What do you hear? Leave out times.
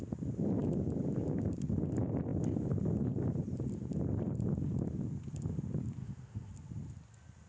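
Strong wind buffeting a phone's microphone.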